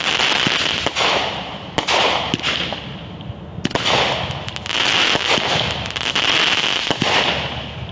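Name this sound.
firework cake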